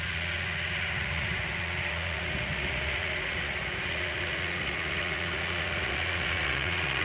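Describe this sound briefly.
Engine of an ALLTRACK AT-50HD tracked carrier running under load as it climbs a snowy slope, growing steadily louder.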